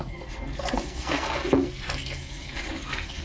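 Water running steadily from a hose into a plastic drum as the drum fills.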